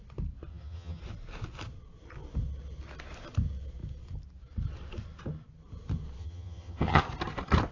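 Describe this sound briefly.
Foil trading-card packs crinkling and rustling as they are lifted out of a cardboard hobby box and stacked, with scattered light taps.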